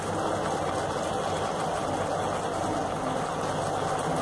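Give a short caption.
Steady low hum with an even hiss from a gas burner under a steel pan of chicken simmering in gravy.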